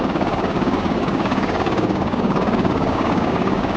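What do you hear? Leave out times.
US Coast Guard MH-60 Jayhawk helicopter hovering low over water, its rotor and engines running steadily.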